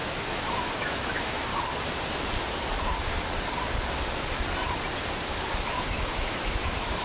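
Forest ambience: a steady high insect drone with short bird chirps every second or so, and a faint low rumble from about three seconds in.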